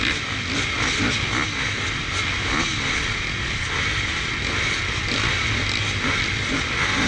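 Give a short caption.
A pack of enduro dirt bikes idling together on a start grid.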